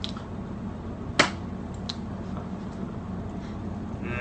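A single sharp click about one and a half seconds in, with a couple of fainter ticks around it, over quiet room tone. Near the end a person hums briefly.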